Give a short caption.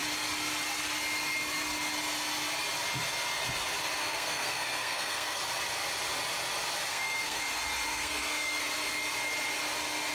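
Hand-held hair dryer running steadily, a constant rush of air with a thin, steady high whine.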